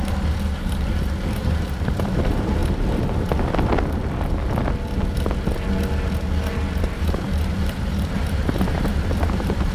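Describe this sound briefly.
Wind rumbling over the microphone of a bicycle-mounted GoPro while riding, mixed with tyres rolling on asphalt: a loud, steady low noise with a few light knocks.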